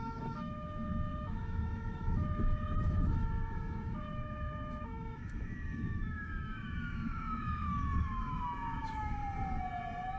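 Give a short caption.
Emergency sirens of an ambulance and its police motorcycle escort in traffic. A two-tone siren alternates between a high and a low note.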